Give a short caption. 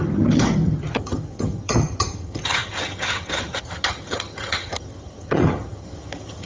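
Food-prep sounds: a kitchen knife tapping on a wooden cutting board as tomatoes are diced, with spoon and bowl clinks and stirring. Many sharp knocks run throughout.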